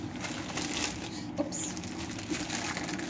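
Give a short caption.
Block of instant noodles sizzling and crackling in a hot pot on a gas stove, with a steady low hum underneath.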